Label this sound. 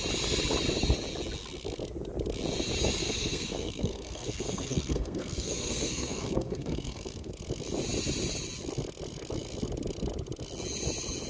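fishing reel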